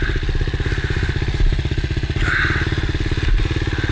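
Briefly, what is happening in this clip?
A new KTM EXC enduro motorcycle being ridden off-road while it is run in. The engine revs rise and fall again and again through a long loud stretch, with a few knocks and clatter from the bike over rough ground.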